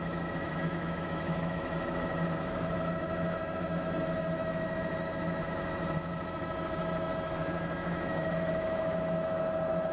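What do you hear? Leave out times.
Bell 206B-III JetRanger III helicopter in flight, heard from inside the cabin: the Allison 250 turboshaft's steady whine over the low drone of the rotor.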